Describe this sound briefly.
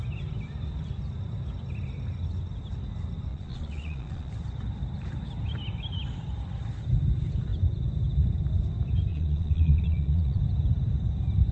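Forest ambience.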